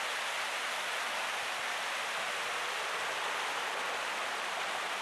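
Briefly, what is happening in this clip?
River water flowing over shallow rocky shoals and riffles: a steady, even rush of water.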